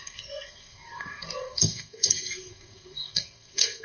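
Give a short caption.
A few sharp, light clicks and taps with faint rustling as fabric squares and pins are handled and set down on a tabletop.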